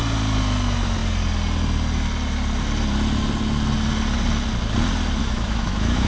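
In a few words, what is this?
motorcycle engine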